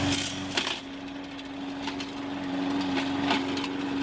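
Briggs & Stratton 125cc single-cylinder engine of a walk-behind gas push mower running steadily under load while cutting grass, with scattered sharp ticks over its even hum.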